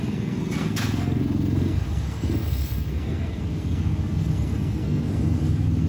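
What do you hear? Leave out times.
A motor vehicle engine running with a low, steady rumble.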